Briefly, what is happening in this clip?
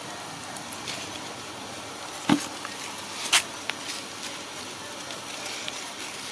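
Hands firming potting compost around a cyclamen in a plastic planter: scattered crackles, clicks and rustles of soil and of the pot being handled.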